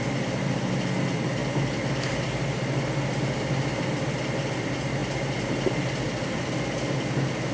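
Steady low hum with a faint hiss: quiet room tone with no distinct event.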